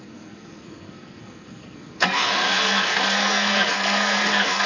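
Starter motor cranking a Jeep six-cylinder engine, without it firing, during a compression test on cylinder six. The cranking starts suddenly about two seconds in as a loud, steady whine that falters regularly, about once every 0.8 s.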